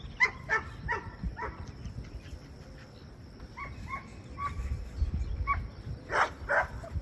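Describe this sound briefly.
Dog barking in repeated bursts, with wind rumbling on the microphone.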